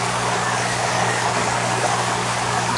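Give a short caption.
Steady rush of running water, unchanging throughout, with a low steady hum underneath.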